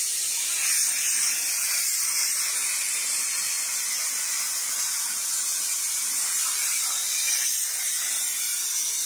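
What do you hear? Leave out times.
CNC plasma torch cutting sheet metal: a steady, high-pitched hiss of the plasma arc and its gas jet.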